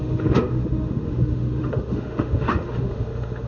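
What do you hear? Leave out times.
Kobelco excavator's diesel engine running steadily under load, with a higher hum that comes and goes as the boom and bucket move.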